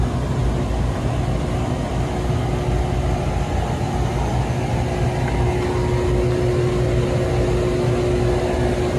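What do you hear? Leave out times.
Steady low outdoor rumble with faint, even hums running through it and no distinct events.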